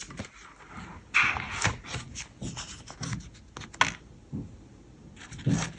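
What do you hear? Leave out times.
Paper being handled by hand.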